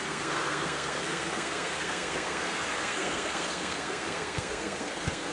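Steady rushing of running water from the Pulsbach, a small brook flowing through a narrow gorge.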